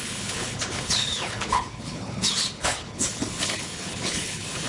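Juneng PET bottle blow moulding machine running: repeated hisses of compressed air and sharp clicks and clacks from its pneumatics, over a steady machine noise, with a few short falling whistles.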